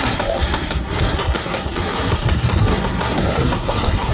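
Airsoft guns firing: many sharp, irregular clicks and cracks several a second, over a steady low rumble.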